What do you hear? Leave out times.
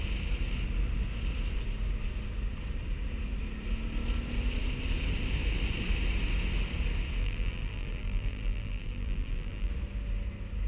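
Motorcycle running along the road, its engine under a steady low rumble of wind and road noise.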